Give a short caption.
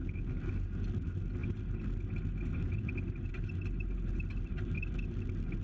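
Fiat Palio rally car heard from inside the cabin, its engine running hard at speed on a gravel stage, with steady road and gravel rumble and a few sharp knocks.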